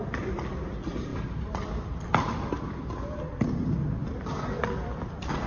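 Badminton rally: sharp racket strikes on the shuttlecock, with players' shoes hitting the court in between. The loudest strike comes about halfway through.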